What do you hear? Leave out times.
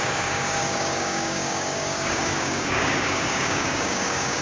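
Steady hum of wall panel production-line machinery running, with many fixed motor tones.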